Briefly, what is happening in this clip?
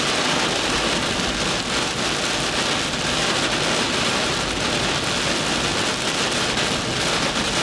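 Heavy rain beating steadily on a car's roof and windshield in a thunderstorm downpour, heard from inside the cabin.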